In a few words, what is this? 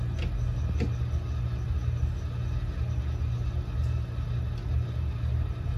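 cricket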